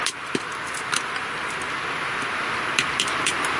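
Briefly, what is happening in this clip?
Hatchet striking wood on a chopping block as firewood is split into kindling.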